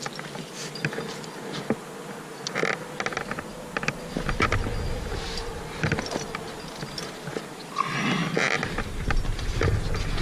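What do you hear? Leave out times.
Close handling noise of climbing gear: scattered clicks, clinks and scrapes.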